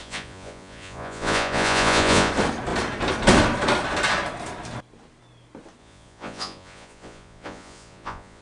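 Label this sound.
lawn mower engine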